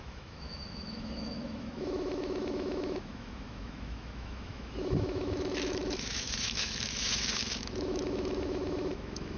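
Phone ringback tone of an unanswered outgoing call through a phone's speaker: a low ring about a second long, repeating about every three seconds. Between about 6 and 8 seconds a plastic bag crinkles loudly.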